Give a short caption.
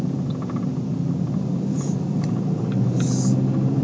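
Steady low drone of a truck's engine and tyres at highway cruising speed, heard from inside the cabin, growing slightly louder as it goes.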